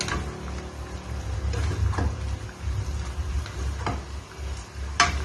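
A cooking utensil knocking against a frying pan as a whole chicken in thick sauce is turned: about five sharp, irregular clicks, the loudest a little after five seconds in.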